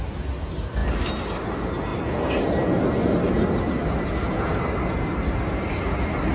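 Low engine rumble of a vehicle, growing gradually louder from about a third of the way in, with a few faint clicks early on.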